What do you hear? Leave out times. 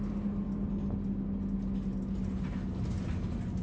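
Dennis Dart Plaxton Pointer 2 bus heard from the saloon while it runs: the engine with a constant drone from the cooling fan, which the owner calls 'hoovering' on a hot day, over a low road rumble.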